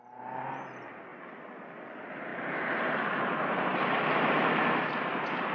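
Volkswagen Beetle driven fast off the road across fields: engine and rolling noise build steadily in loudness over several seconds, with a sharp crack near the end.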